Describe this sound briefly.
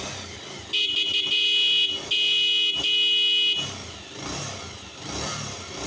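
Bajaj Pulsar 150's single-cylinder four-stroke engine running just after starting, swelling as the throttle is opened.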